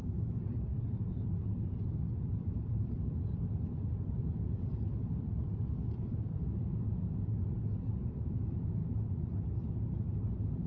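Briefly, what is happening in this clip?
Steady, loud low rumble inside an airliner cabin on final approach, with the flaps extended: engine and airflow noise carried through the fuselage.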